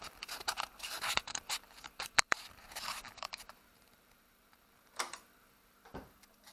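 Clicks, knocks and rustles of a camera being handled and carried about, then two single knocks. Near the end a rising whine starts as a Cisco power supply is switched on and its fan spins up.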